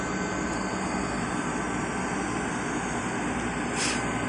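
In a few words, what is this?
fan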